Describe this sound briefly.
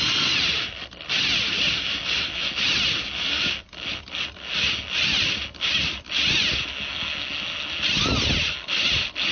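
Cordless drill driving a 3/4-inch tap into a plastic barrel bung, cutting threads in the plastic.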